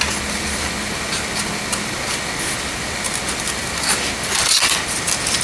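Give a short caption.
Sheets of origami paper rustling and crackling as folded kusudama units are handled and slotted together by hand: scattered soft rustles with a few sharper crackles.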